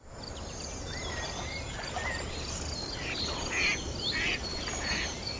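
Outdoor nature ambience: birds chirping and calling in short, gliding notes over a steady insect chorus that pulses evenly about twice a second, with a low rumble underneath.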